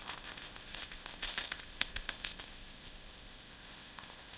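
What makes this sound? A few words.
clicking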